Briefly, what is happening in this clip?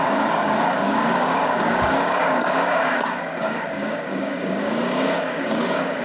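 A 1998 Dodge Ram 1500's 318 (5.2 L) V8 revving hard in a burnout, its rear tyres spinning in dirt. The engine note climbs and drops over and over.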